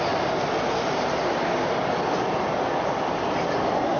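MTR Island Line M-Train (cars A112/A187) running through an underground station at speed without stopping: a loud, steady running noise of the passing train.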